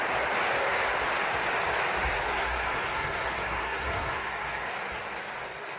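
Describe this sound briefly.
An audience applauding after the choir's last chord dies away.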